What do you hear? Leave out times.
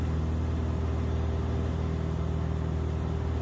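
Steady, loud engine drone of a sightseeing aircraft heard from inside the cabin, an unchanging low hum with a few higher steady tones over it.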